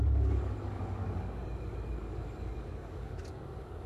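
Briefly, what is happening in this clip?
Electric actuator of a remote-controlled transducer bracket running as it lowers the mounting plate.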